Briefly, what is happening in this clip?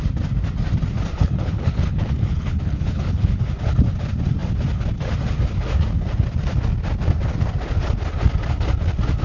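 Steady low rumble of a moving train heard from on board, with heavy wind buffeting on the microphone.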